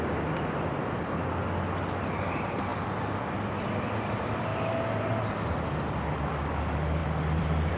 Cl., Bogotá, Colombia - less noisy soundscape.
less noisy soundscape. In this area in the early morning hours, there is little influx of vehicles, some cars and buses pass by, the recording was made near an avenue, some birds are singing in the background.
Región Andina, Colombia, 25 May 2021, 04:00